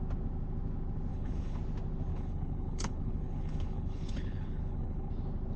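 A Peugeot car's engine idling steadily in neutral at a standstill, heard from inside the cabin, with one sharp click about three seconds in.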